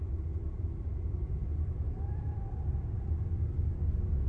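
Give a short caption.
Deep, steady low rumble that slowly grows louder, with faint wavering tones above it: an ominous film-soundtrack drone.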